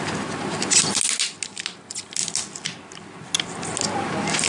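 Plastic wrap crinkling and cardboard packaging rustling as a small box is unwrapped, in clusters of sharp crackles about a second in and again near the end, with scattered clicks between. Scissors snip at the box's sealing tape near the end.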